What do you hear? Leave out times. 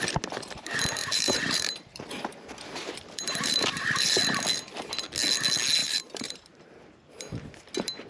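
Spinning fishing reel being cranked in spells, its gears and bail giving a rattly, clicking whir, with short pauses.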